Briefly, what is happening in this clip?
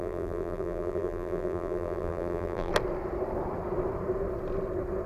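Riding noise from a moving e-bike: a steady low rumble of wind and tyres on the paved cycle path, with a constant hum.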